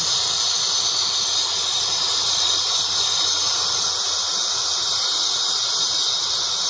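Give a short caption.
Brazing torch flame hissing steadily with a faint high whistle as it heats copper refrigerant line joints to unbraze them.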